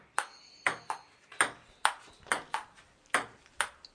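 A series of short, sharp pings, about two to three a second at uneven spacing, each ringing briefly.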